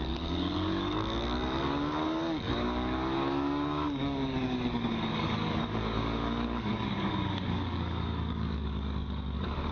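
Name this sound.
motorcycle engine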